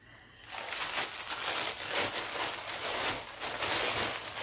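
Packaging crinkling and rustling as it is handled, a steady crackly rustle that starts just under a second in after a moment of quiet.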